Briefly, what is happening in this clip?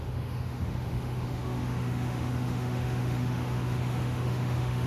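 Mercury outboard motor running steadily under way, a low hum under the rush of wake water and wind.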